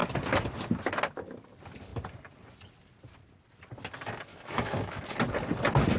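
Clattering and knocking of a bus's fiberglass overhead compartment and its fittings being worked loose by hand, in two bouts of quick knocks and rattles with a quieter stretch in the middle.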